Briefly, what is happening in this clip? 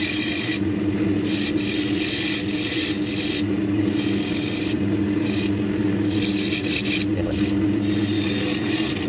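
Wood lathe running with a steady hum while a turning gouge cuts the face of a spinning mahogany disc, a scraping, shaving sound that comes and goes with each pass of the tool.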